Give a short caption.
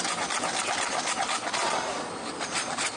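Raw potato being grated on a handheld flat grater.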